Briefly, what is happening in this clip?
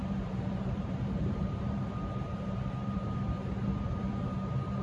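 Steady drone of a V/Line VLocity diesel railcar's engines, with a thin high whine held on top.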